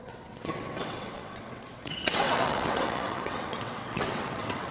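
Badminton rally: a series of sharp hits of rackets on the shuttlecock and players' footsteps on the court floor, echoing in a large hall. The sound gets louder and busier a little after two seconds in.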